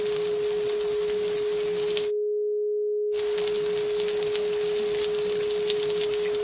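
A steady pure tone held at one middle pitch, over a rain-like hiss with scattered patter. About two seconds in, the hiss cuts out for about a second while the tone carries on unchanged.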